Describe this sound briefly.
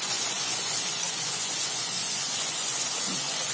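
Stuffed wheat-flour somas deep-frying in a pan of hot oil: a steady, even sizzle.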